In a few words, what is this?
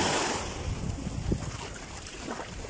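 sea waves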